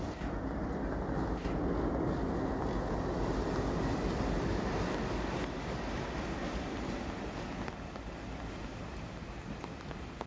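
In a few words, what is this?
diesel locomotive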